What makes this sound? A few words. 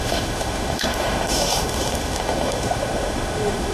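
ambience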